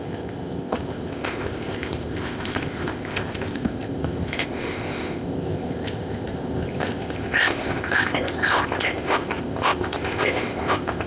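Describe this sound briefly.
Close-up chewing and crunching of food.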